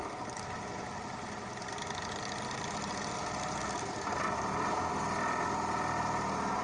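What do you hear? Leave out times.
Motorcycle engines running steadily.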